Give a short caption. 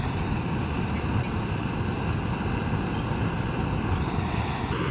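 Portable gas camping stove being lit: a brief hiss of gas, two igniter clicks.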